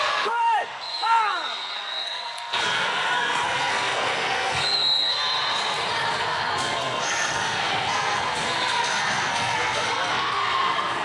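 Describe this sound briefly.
Indoor volleyball rally in a gym: steady crowd and player chatter with the thuds of the ball being played.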